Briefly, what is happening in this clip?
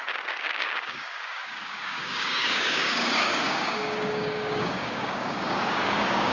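Passing road traffic at speed: vehicles swell past and fade away.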